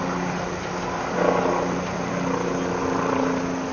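Steady mechanical drone: a low engine-like hum with a couple of held tones under a rushing noise, the tones shifting slightly about a second in and again midway.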